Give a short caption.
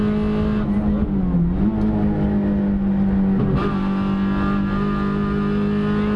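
VW Polo rally car's engine running hard under load, heard inside the cabin, its pitch climbing steadily as it pulls.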